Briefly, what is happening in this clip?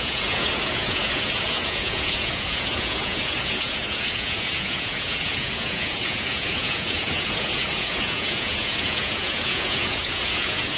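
Torrential hurricane rain falling hard, a steady unbroken hiss.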